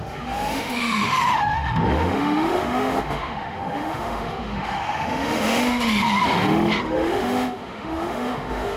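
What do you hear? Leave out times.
Cars doing burnouts and donuts: engines revved up and down again and again, with tyres screeching on the pavement.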